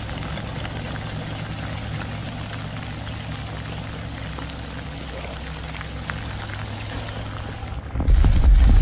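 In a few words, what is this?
car engine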